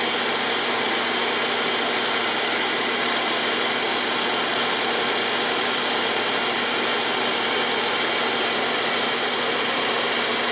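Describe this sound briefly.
Dumore toolpost grinder running steadily on a lathe, its wheel grinding the conical point of a steel lathe center and throwing sparks; a loud, even motor whine and grinding hiss.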